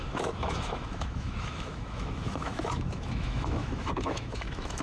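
Steady low wind rumble on the microphone, with scattered sharp clicks and knocks from handling a fish and a metal lip gripper in a plastic kayak.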